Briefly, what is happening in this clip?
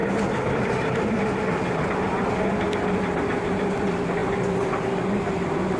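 East Rail line electric train running, heard from inside the passenger car: wheels on the rails with a motor whine that falls slowly in pitch as the train slows.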